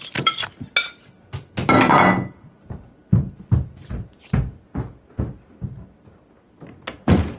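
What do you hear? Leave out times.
Crockery and cutlery clinking and clattering at a dinner table.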